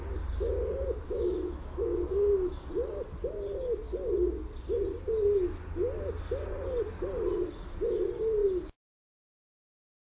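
Rock pigeons cooing: a run of low, rising-and-falling coos, roughly one and a half a second, with faint chirping of small birds above them. The sound cuts off suddenly near the end.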